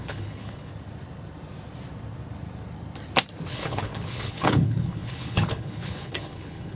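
Motorboat engine running low and steady while the boat manoeuvres slowly. A single sharp click comes about three seconds in, followed by a few duller knocks.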